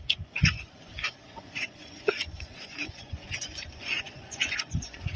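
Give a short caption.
Footsteps crunching on a gravel yard at a walking pace, with a low rumble of wind on the microphone now and then.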